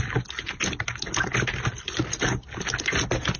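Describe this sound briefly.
Slime being pressed and kneaded by hand, giving runs of crackling, popping clicks as trapped air pockets burst.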